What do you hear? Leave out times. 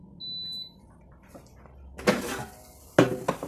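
Philips air fryer's touch panel giving two short, high beeps as it is set, over a low hum.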